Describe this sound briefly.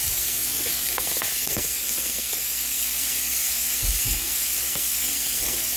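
Food and chopped onion sizzling in oil in a frying pan, a steady hiss.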